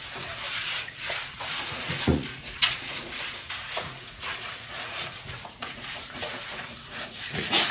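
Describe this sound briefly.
Hands scrubbing shampoo lather into a wet dog's short coat: a steady rubbing.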